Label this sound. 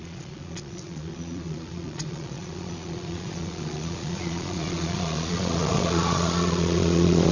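vehicle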